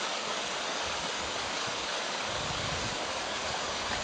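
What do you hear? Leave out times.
Small waterfall pouring into a shallow pool: a steady, even rush of falling and splashing water.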